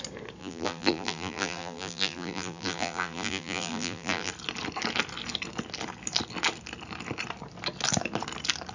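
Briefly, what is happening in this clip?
Close-miked chewing of soy-sauce-marinated raw salmon with rice: a steady run of wet mouth clicks and squishes. The marinade has drawn water out of the salmon, leaving it firm and springy to chew.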